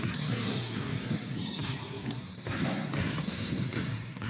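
A basketball being dribbled on a hardwood gym floor during a one-on-one game, with short high squeaks over the bouncing.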